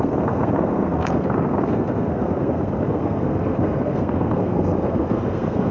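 Steady cabin noise of a car driving on a snow-covered road: engine and tyre rumble, heard from inside the vehicle, with a faint click about a second in.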